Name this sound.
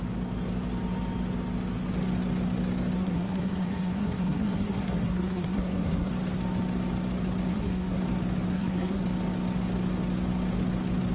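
engine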